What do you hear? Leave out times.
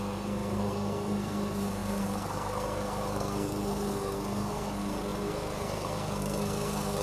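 Walk-behind gas lawn mower engine running steadily while cutting shaggy grass.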